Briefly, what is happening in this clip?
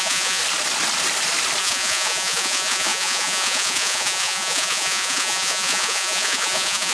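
Small rock waterfall: thin streams of water trickling and splashing steadily down stone, an even hiss of falling water with little deep rumble.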